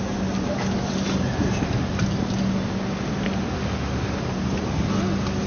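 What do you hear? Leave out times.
V/Line P-class diesel locomotive's engine running with a steady low hum as it creeps closer, with steam hissing from the standing steam locomotive R707.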